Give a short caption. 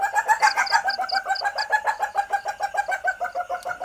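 Female common palm civet in heat calling: a rapid, pulsed chattering call.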